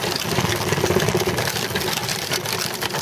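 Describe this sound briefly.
A child's bicycle rolling over asphalt, heard from a camera mounted close to the front wheel.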